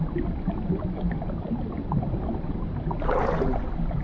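Water moving around a wooden punt being poled along: soft gurgling with scattered small ticks, and a brief louder rush of water a little over three seconds in.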